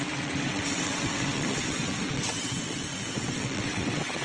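Oilfield cementing pump truck running steadily, its engine and boost pump circulating water through the lines, with a constant hum under the machine noise. A few light knocks come near the end.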